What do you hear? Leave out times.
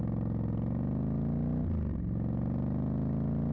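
Triumph Scrambler 1200 XC's 1200 cc parallel-twin engine on the move, heard raw from the rider's position. It pulls steadily with short breaks at upshifts.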